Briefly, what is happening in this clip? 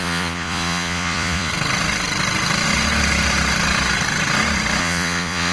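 Racing kart's Briggs & Stratton Animal single-cylinder four-stroke engine running hard at racing speed, heard onboard.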